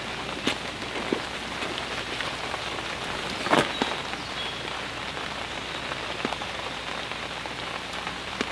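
Steady rain falling on the lake and the bank, with a few sharp taps on top of it. The loudest tap comes a little under halfway through.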